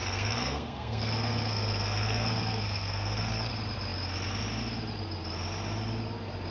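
Modified diesel pulling truck's engine running steadily, with a loud high-pitched turbo whistle over it. The engine note and whistle dip briefly and recover about half a second in.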